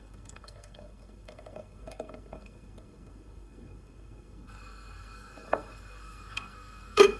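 Light clinks and taps of kitchenware against a glass jar while caramel is poured into it, then a sharp knock near the end as the screw lid is put on the jar.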